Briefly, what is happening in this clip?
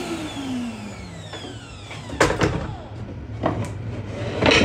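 Shop dust extractor running on after a track-saw cut.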